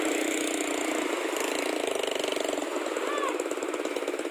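A small engine running with a rapid, even putter, which comes through more clearly from about two and a half seconds in, over a steady hiss.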